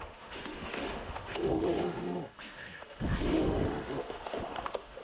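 A snakehead splashing at the surface as it strikes a lure in shallow weedy water. Two loud, rough vocal outbursts come about one and a half and three and a half seconds in.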